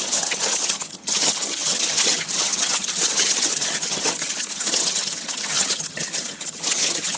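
Plastic packaging bags crinkling as they are handled and turned over, with a brief pause about a second in.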